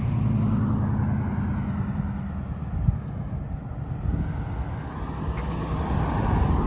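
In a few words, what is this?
vehicle engine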